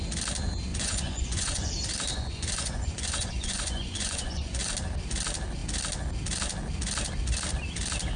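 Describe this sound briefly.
Sand and seeds being worked by hand in a tabletop sandbox field.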